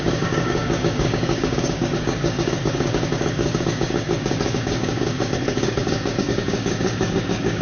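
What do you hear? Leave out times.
Homemade two-cylinder two-stroke motorcycle engine, converted from a single cylinder, running through twin exhausts.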